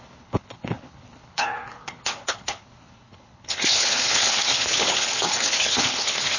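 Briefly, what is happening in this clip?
Egg frying in hot oil in an aluminium wok.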